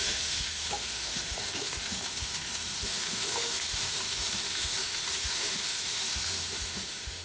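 Sliced onion sizzling in hot oil in a stainless steel pot, with a steady hiss, while a wooden spatula stirs it and knocks lightly against the pot now and then. The sizzle eases off near the end.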